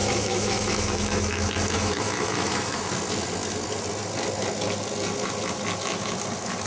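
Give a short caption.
Z scale model freight train of intermodal spine cars and centrebeam flatcars running past on the track: rapid, steady clicking of the tiny wheels on the rails over a whirring hum.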